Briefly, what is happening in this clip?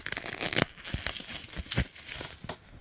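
Clear plastic toy packaging and parts crinkling and rustling as they are handled, with many small clicks.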